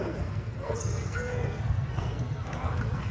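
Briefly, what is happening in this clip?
Indoor basketball game on a hardwood court: a ball bouncing, many short high sneaker squeaks, and players and onlookers calling out indistinctly, all echoing in a large gym hall.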